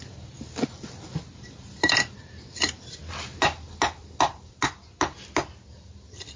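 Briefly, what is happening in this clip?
A hammer knocking a rough stone block to bed it into wet mortar in a stone foundation. A few light taps come first.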